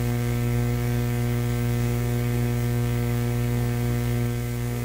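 Steady low electrical hum with a ladder of higher overtones, the mains hum picked up by the recording microphone chain, with nothing else over it.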